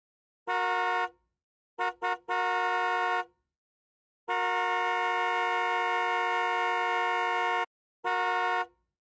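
Car horn honking in blasts: a short honk, two quick taps and a honk of about a second, then one long honk of over three seconds and a last short honk.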